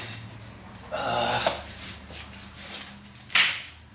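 Rotten wooden framing being worked loose by hand at the base of a brick wall: a short, buzzy creak about a second in, then sharp scraping knocks near the end, over a steady low hum.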